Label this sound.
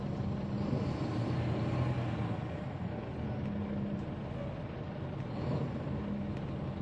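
bus engine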